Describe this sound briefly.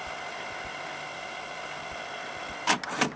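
Telephone answering-machine recording playing back.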